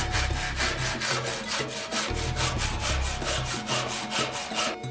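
Hand saw cutting through the protruding end of a pallet-wood slat with rapid back-and-forth strokes, which stop just before the end.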